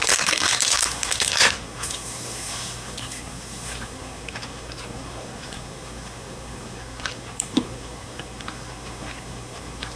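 Close-up chewing of a sour sugar-coated fruit bite: a burst of crunchy chewing for about the first two seconds, then faint mouth sounds with a couple of small clicks about three-quarters of the way through.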